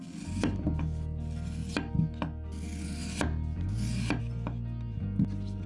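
Chef's knife slicing a peeled raw potato on a wooden cutting board: about eight sharp knocks, irregularly spaced, as the blade comes down on the board, with a short swish as it passes through the potato.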